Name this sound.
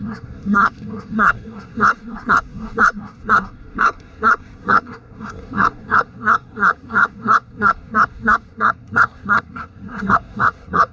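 goose, shotgun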